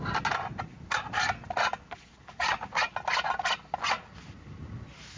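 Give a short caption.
Steel split spoon sampler halves being fitted together by hand.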